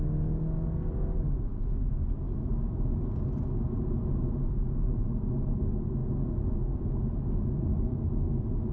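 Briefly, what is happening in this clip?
BMW car's engine heard from inside the cabin, pulling hard on track: its note rises in pitch a few times and drops back with each upshift or lift, over a steady rumble of road and tyre noise.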